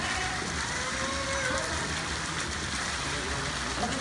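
Pool water sloshing and lapping as a person is lowered backward into it, with faint voices behind.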